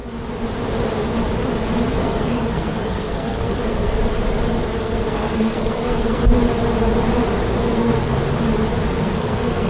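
Honeybees buzzing in flight around their hive: a steady hum that fades in at the start, with one brief low thump about halfway through.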